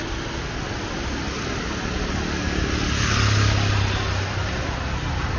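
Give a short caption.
Street traffic noise with a motor vehicle passing close.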